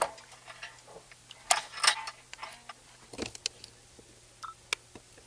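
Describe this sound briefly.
Metal hand tools, a wrench and a screwdriver, clicking and tapping against the small metal carburetor of a 1952 Johnson Sea Horse outboard as it is unbolted and taken apart: irregular sharp clicks, some in quick clusters.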